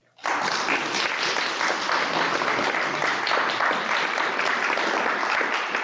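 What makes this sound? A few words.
applause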